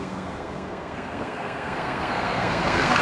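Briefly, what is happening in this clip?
Street traffic: a vehicle passes.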